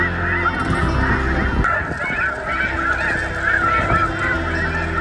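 A dense chorus of snow geese calling, many short high honks overlapping without a break, over a steady low rumble.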